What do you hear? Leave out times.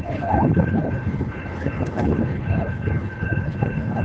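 Railroad crossing warning bell sounding steadily as the crossing gates lift, over a loud low rumble.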